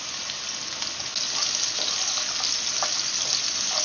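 Diced chorizo sizzling in hot olive oil in a nonstick pan, the sizzle growing louder about one and a half seconds in. A spatula stirs the pieces with a few light scrapes and taps.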